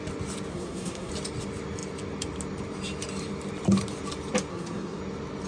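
Small clicks and taps of tools and parts being handled on a workbench, with one louder sharp tap about three and a half seconds in and a second smaller one soon after, over a steady low hum.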